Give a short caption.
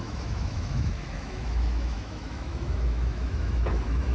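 Uneven low rumble of outdoor air and wind on a handheld microphone.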